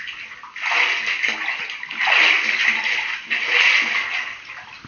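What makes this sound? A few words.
water splashing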